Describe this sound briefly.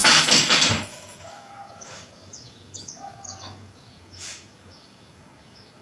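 A heavy wooden bed being dragged across the floor.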